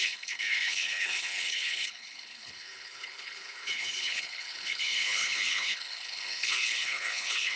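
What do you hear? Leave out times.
Hand-held angle grinder grinding in repeated bursts, its motor tone breaking off and picking up again.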